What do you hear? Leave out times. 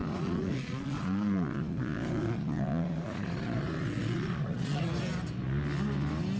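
Motocross dirt bikes racing, their engines revving up and down in quick, repeated swells through the corners.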